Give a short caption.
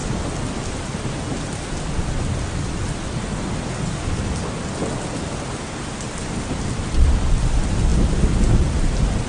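Steady rain with thunder rumbling several times.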